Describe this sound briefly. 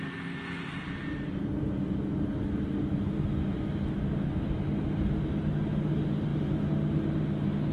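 Diesel engines of a John Deere 8500i forage harvester and the John Deere tractors hauling its silage trailers, running steadily under load while chopping maize.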